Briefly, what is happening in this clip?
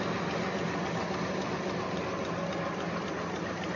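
Automatic napkin production and packing line running: a steady, even mechanical hum and whir from its rollers and conveyors.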